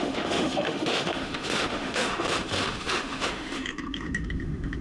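Wrapping paper being handled and cut with scissors: short, irregular crinkling rustles, several a second, which die down about three and a half seconds in, leaving a few light clicks.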